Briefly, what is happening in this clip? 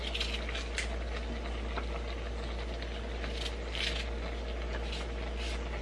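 Steady low hum and hiss of pots cooking on a gas stove, with scattered light clicks as a knife cuts chunks off a white onion held in the hand and drops them into a pot.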